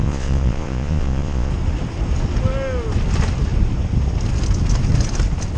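Wind buffeting the microphone with a steady rumble. About two and a half seconds in there is a brief call that falls in pitch, and light clicks come near the end.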